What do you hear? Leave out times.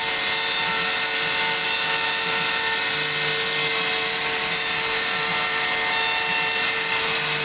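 CNC router spindle carving a raised-panel pattern into a wooden door board.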